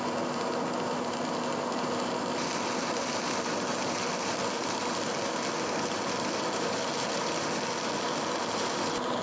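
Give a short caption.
Stick (MMA) welding arc burning a 2.5 mm Böhler Fox CN 23/12-A (309L rutile-coated chrome-nickel) electrode at about 80 amps, running steadily. It is a continuous, even sizzle whose brightness steps up and down a few times.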